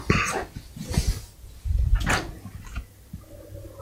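A few soft, faint rustles and knocks from handling: a flipchart sheet settling and a drink bottle being picked up.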